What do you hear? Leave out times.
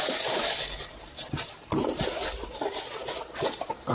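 Plastic bag crinkling and rustling as hands dig moist clay out of it.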